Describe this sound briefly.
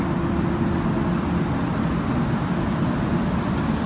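Steady running noise of an automatic insulation foam pipe cutting machine and its production line, with a faint steady hum underneath.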